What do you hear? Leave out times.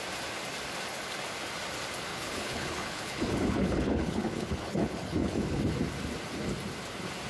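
Heavy rain falling steadily on a concrete street, an even hiss.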